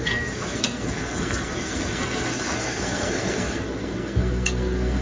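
Water running from a kitchen tap for about three and a half seconds, then shut off abruptly. A low steady hum comes in near the end, with a couple of light clicks.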